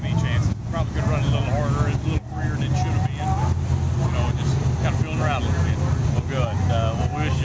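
A man's voice talking over a steady low drone of engine noise, typical of race cars running at the track.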